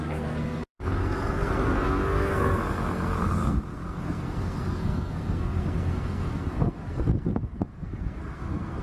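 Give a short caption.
Outboard motor of a small canal tourist boat running steadily, with wind and water noise.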